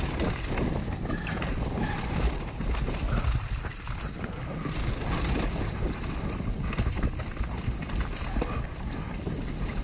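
Wind buffeting a helmet-mounted action camera's microphone over the rumble of a downhill mountain bike's tyres on a dry dirt trail at speed, with rattles of the bike over rough ground.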